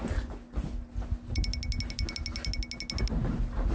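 A Siberian husky and a Shiba Inu tussling on a bed, with bedding rustling and soft thumps. In the middle comes a rapid run of evenly spaced, high, beeping ticks, about fourteen a second, for just under two seconds.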